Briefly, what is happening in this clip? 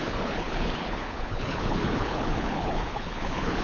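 Baltic Sea surf washing steadily onto the beach, with wind on the microphone adding a low rumble.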